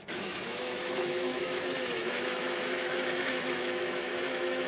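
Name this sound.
blender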